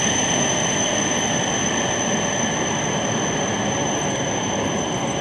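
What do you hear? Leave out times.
Steady mechanical roar from a Shinkansen bullet train alongside the platform.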